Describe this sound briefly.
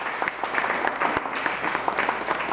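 Audience applauding.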